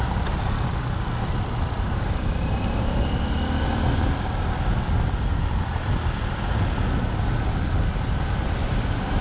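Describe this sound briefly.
Motorcycle engine running at cruising speed, heard from the moving bike, with heavy wind rumble on the microphone.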